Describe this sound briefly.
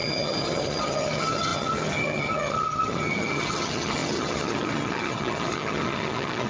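Vintage double-deck electric tram running on street track, its steel wheels squealing as they grind round the curves. Drawn-out high and lower squealing tones come and go over a steady running rumble.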